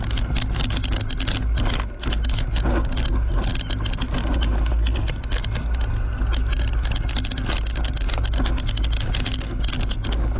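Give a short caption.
Mountain bike riding fast down a dirt forest trail: heavy wind rumble on the camera microphone with tyre rolling noise, and frequent clatters and knocks from the bike over the rough ground.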